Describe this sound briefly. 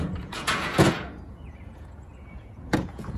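A few sharp clicks and rustles as diagonal cutters snip plastic zip ties off the mower's handlebar and the old drive cable is worked free.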